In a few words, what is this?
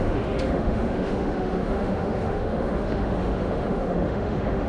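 bicycle ride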